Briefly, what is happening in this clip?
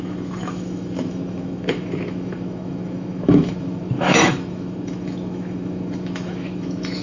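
Drink being mixed on a kitchen counter: glass bottles and a drinking glass clink and knock as they are handled and set down, and juice is poured into a glass.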